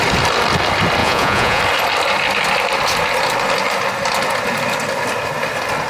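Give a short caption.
Model garden-railway trains on 16mm-scale track.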